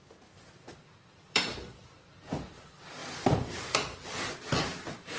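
Damp cloth wrapped over a pan lid scrubbed across a fabric sofa cushion in a series of irregular rubbing strokes, with a sharp knock about a second in.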